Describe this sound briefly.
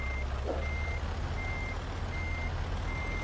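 Tractor engine sound chugging fast and steadily.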